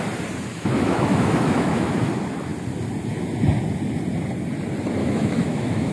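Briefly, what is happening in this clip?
Ocean surf.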